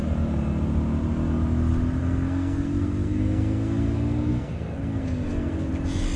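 A motor engine running, its note climbing slowly for about five seconds, dropping briefly, then climbing again over a low rumble. A short hiss near the end.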